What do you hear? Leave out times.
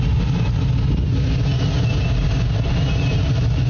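Steady rumble of airflow around the cockpit of an ASK21 two-seat glider in free flight, with a faint wavering high tone from the audio variometer.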